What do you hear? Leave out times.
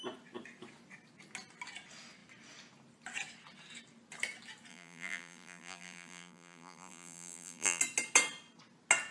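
A spoon clinking against stainless-steel food bowls and a can as cat food is dished out, with scattered light clinks and a louder clatter.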